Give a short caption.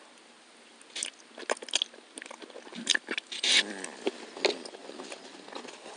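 A person chewing food close to the microphone, quietly, with scattered small clicks and mouth noises.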